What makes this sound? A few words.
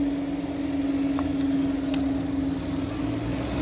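level crossing alarm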